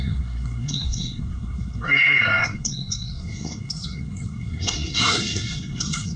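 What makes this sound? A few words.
cat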